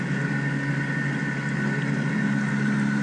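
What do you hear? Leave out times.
Small Tohatsu outboard motor running steadily at cruising speed, an even hum with a few steady tones, with water rushing along the kayak's hull.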